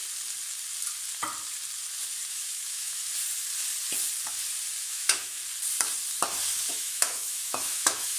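Sliced okra sizzling in oil in a metal kadai, with a metal spatula scraping and knocking against the pan as it is stirred. The spatula strokes come one after another through the second half.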